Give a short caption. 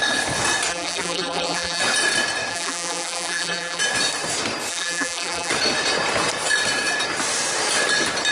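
Automatic wine-bottle labelling machine running on a bottling line: continuous mechanical clatter with glass bottles clinking, over a steady high whine.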